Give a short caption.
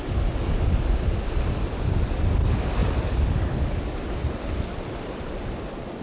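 Small ocean waves washing in and out over the sand at the waterline.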